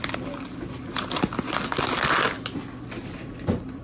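Plastic snack packet of Nimco chili chips crinkling as it is handled, with scattered crackles and a louder rustle about two seconds in.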